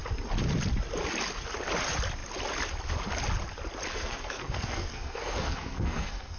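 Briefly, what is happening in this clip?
Wind buffeting the microphone in uneven gusts over water lapping against a plastic kayak hull, with scattered light taps and knocks on the hull.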